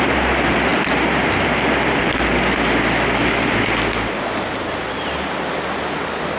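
Footsteps and a trekking pole on loose slate scree: a few sharp clinks of stone over a steady hiss, which drops softer about four seconds in.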